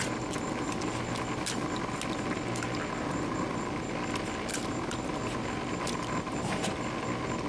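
Above-ground pool's filter pump running with a steady hum while water sprays from holes bitten in its hose, with several sharp clicks of a dog's teeth on the plastic hose.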